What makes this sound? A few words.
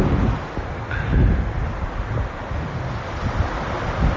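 wind noise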